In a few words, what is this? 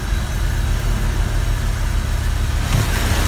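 car engine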